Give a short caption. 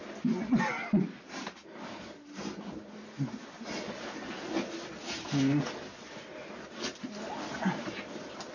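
A caver squeezing through a narrow rock passage and climbing out of a hole: irregular rustling and scraping of clothing against stone, with heavy breathing and a few brief grunts or murmurs.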